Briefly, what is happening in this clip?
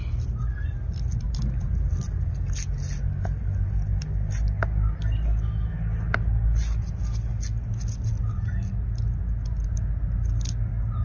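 Small scrapes and clicks of hands tying a thread knot around a plastic pipe, over a steady low rumble.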